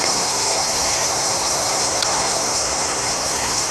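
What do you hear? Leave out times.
Steady, high-pitched chorus of insects trilling in the grass.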